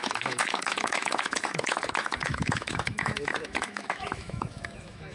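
A small group of people clapping their hands in a dense round of applause that thins to a few scattered claps and dies out near the end.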